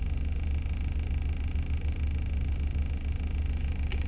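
Steady low rumble of a car, heard from inside the cabin, with no other distinct event.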